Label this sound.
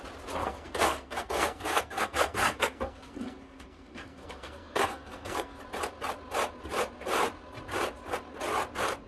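trowel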